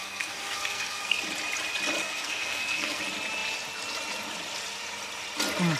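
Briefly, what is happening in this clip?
Electric hand mixer running, its beaters whisking a thin, watery mix of pineapple juice, rum and sugar in a glass jug.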